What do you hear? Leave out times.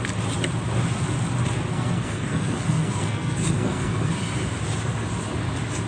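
Hands crumbling and squeezing a lump of dry, powdery soil, with faint gritty crackles and a few small ticks, over a steady low rumble.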